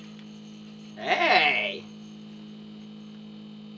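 A steady low electrical hum throughout, broken about a second in by one short vocal sound, a brief exclamation lasting under a second.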